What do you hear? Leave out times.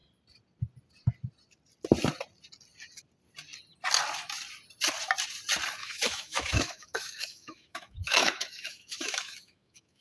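Flat stone laying in mortar: scattered clinks, knocks and cracks as pieces of slate-like natural stone are tapped, shaped and broken with a hammer, mixed with the scrape of a shovel and trowel in wet sand-cement mortar.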